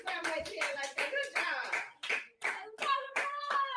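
Hand clapping by a few people, a quick, uneven string of claps about three or four a second, celebrating a good play, with a wordless voice cheering over them.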